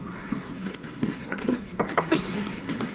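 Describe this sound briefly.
Crunching and chewing of raw salad vegetables, lettuce and cucumber: a string of small, irregular crunches.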